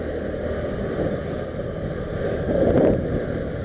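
Honda scooter running steadily while being ridden, its engine and road noise mixed with wind buffeting the camera microphone; the sound grows a little louder about three seconds in.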